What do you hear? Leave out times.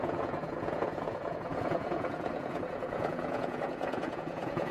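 Homemade jaw crusher running under its belt drive, its jaws clattering in a fast, steady rattle as it crushes stone, with a few louder knocks now and then.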